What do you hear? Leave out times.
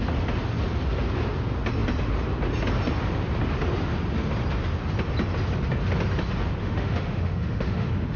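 Loaded autorack freight cars rolling past at close range: a steady rumble of steel wheels on rail with repeated clicking and clacking over the rail joints.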